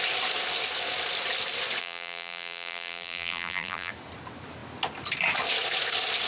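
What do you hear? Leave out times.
Water spraying and splashing into a Scout bay boat's fiberglass livewell as it fills.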